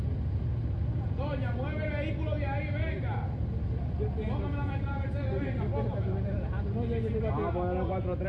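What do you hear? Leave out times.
Steady low rumble of a car engine running close by.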